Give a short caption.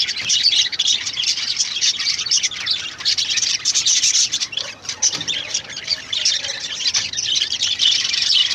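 Many small birds chirping continuously, a dense high-pitched twittering with no pause.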